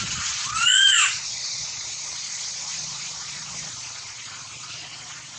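Baby macaque giving one short, high call about a second in, its pitch rising and then falling.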